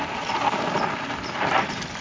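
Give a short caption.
Mountain bike tyres rushing and skidding over a loose dirt trail as a rider comes through a switchback.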